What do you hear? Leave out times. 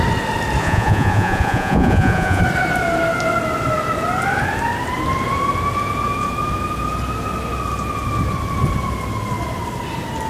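Siren wailing.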